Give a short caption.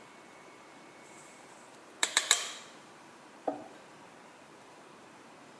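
Glass bowls and a wire-mesh sieve clinking and tapping against a glass mixing bowl while dry flour is tipped in. About a dozen short, sharp knocks come at uneven intervals, some in quick pairs or triples.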